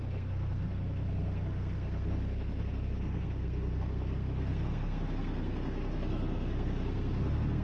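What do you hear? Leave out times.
Compact tractor engine running steadily while the tractor pulls a rear grader blade across loose ground.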